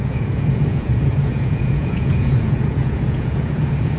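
Steady low rumble of a running vehicle.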